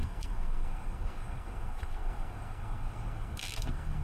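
A few light metallic clicks as a hand socket is seated on a nut of a dash mount, then only a steady low hum.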